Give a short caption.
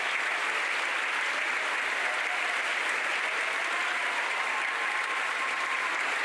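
Large crowd applauding steadily, with some voices calling out over the clapping.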